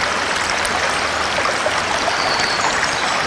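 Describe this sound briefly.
A forest stream flowing steadily, with a few short high bird chirps over the water.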